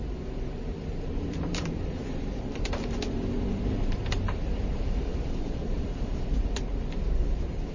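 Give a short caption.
Road traffic: motor vehicles running with a steady low rumble.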